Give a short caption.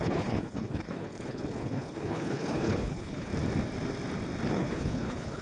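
Motorcycle riding at steady speed, heard from the bike itself: wind buffeting the microphone over the engine and road noise.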